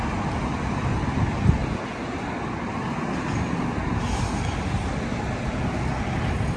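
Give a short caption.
Steady roadside traffic: engines and tyres of cars and trucks passing on a multi-lane road.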